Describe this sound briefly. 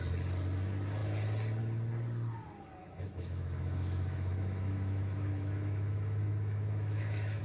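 Mercedes-Benz 1620 truck's six-cylinder turbodiesel pulling steadily, heard from inside the cab.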